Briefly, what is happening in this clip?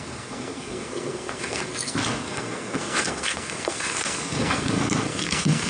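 Domestic cat purring close to the microphone.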